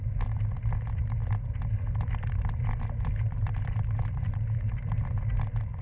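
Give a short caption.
Bicycle tyres rolling over a loose gravel road.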